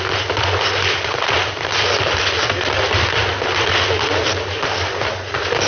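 Sparring boxers' gloves landing punches and their feet scuffing and shuffling on the ring canvas, an irregular quick run of slaps and thuds.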